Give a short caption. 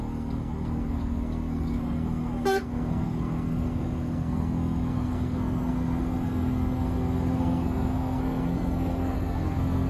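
Bus engine running steadily as heard from inside the cab.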